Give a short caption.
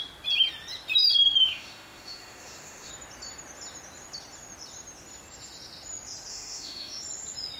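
Woodland birds chirping and calling, a dense chorus of high-pitched chirps.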